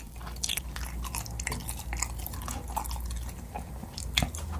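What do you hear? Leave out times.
Close-miked chewing of a large mouthful of grilled kirimochi (Japanese rice cake) dipped in cake syrup, with many small mouth clicks and smacks.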